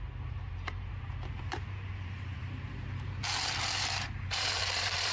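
Hard plastic parts of a cordless hedge trimmer clicking as they are handled. Then two longer scraping sounds as the battery pack is slid into the handle.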